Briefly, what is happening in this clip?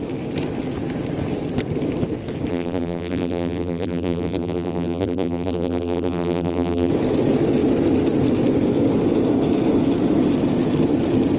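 Model railway goods wagons rolling along the track, heard from a camera riding on the train.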